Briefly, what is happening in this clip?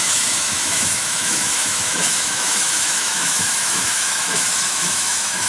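Andrew Barclay 0-4-0 saddle tank steam locomotive blowing steam through its open cylinder drain cocks.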